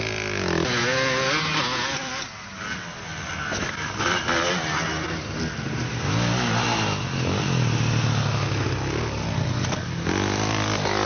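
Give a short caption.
Dirt bike engine running and revving as it is ridden along a trail, its pitch rising and falling again and again.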